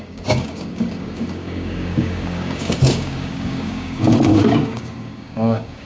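Handling noises as a German mechanical wall clock's movement is drawn out of its wooden case: scattered clicks and knocks of metal against wood, with a louder clatter about four seconds in.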